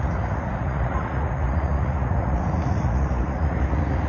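Steady outdoor background noise: a low rumble under an even hiss, with no distinct events.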